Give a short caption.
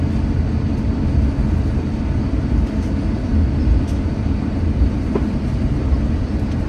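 Airbus A350-900 cabin noise while taxiing, heard from a window seat: the Rolls-Royce Trent XWB engines give a steady low rumble and hum with no change in level.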